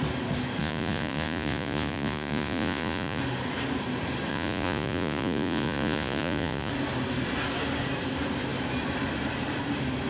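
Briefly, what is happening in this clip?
Loaded-length coal train's hopper cars rolling past: a steady rolling noise of steel wheels on rail, with clicks as the wheels cross rail joints.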